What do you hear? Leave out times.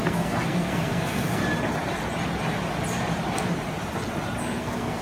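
Fujitec escalator running: a steady low hum and rumble from the moving steps and drive, with a few sharp clicks.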